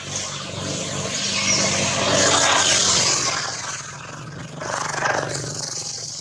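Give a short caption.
A motor vehicle passing.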